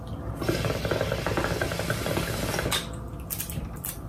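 A person drawing on a vape pen: a soft hiss with faint crackling for about two seconds, starting about half a second in, then a quieter stretch as the vapour is breathed out.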